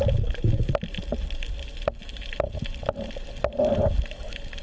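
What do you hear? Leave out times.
Underwater sound during a scuba dive.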